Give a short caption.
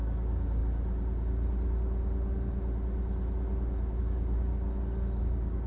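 Van's RV-10's piston engine and propeller running steadily at low taxi power, a deep even drone with a steady hum over it.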